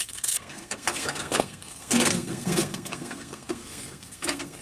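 A small sheet-metal wood stove and a tin can being handled: a run of short, irregular knocks, clanks and scrapes with rustling.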